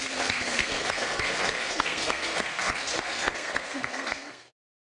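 Audience applauding, with a voice or two heard among the clapping. The applause fades and cuts to silence about four and a half seconds in.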